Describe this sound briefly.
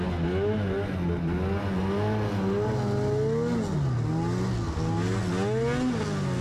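Arctic Cat Catalyst snowmobile's two-stroke engine revving up and down as it is ridden through deep powder, the pitch rising and falling with the throttle.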